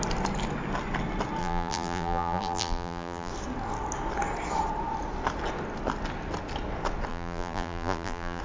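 Close-up eating sounds: wet bites, chewing and lip smacks into soft food coated in chili oil, as sharp irregular mouth clicks. A steady faint whine comes and goes in the background.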